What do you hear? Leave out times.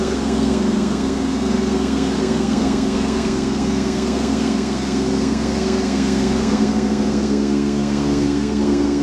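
The twin diesel engines of a large party fishing boat droning steadily under way, with the hiss of water churning in the wake.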